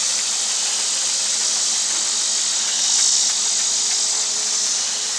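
Steady, high-pitched drone of insects calling, swelling slightly about halfway through.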